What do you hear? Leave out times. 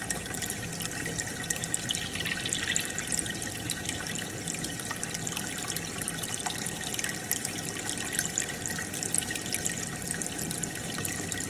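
Aquarium water bubbling and trickling steadily from the air bubbler.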